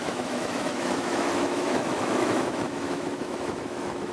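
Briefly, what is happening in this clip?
A patrol boat's engines running at high speed, a steady drone with wind and water rushing past the open deck.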